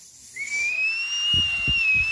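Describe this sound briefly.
Acorn-cap whistle blown through cupped fingers.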